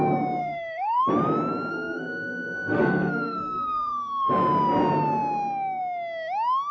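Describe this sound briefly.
Emergency-vehicle siren wailing in slow cycles.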